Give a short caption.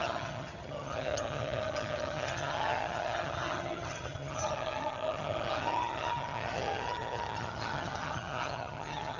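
A futsal ball being kicked and bouncing on an indoor court, with repeated thuds of passes and touches, while voices call out in the hall.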